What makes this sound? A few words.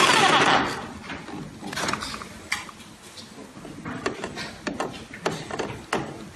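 power drill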